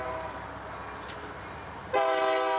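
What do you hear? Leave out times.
A diesel freight locomotive's air horn sounds a series of blasts: two long, two shorter.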